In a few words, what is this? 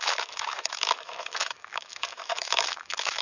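paper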